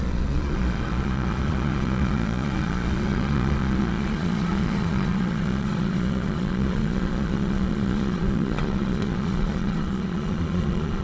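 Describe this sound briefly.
Jet ski engine running at a steady speed, a constant drone over a rushing noise.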